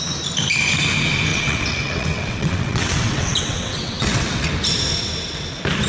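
Futsal balls being kicked and bouncing on a wooden sports-hall floor, a thud every second or so, with high squeaks of players' shoes on the boards.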